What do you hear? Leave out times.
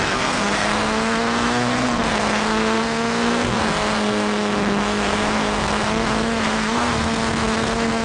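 Skoda Fabia rallycross car's engine heard from inside the cockpit under full race load, its note holding, dropping and climbing again through gearchanges and corners, over a constant wash of tyre and road noise.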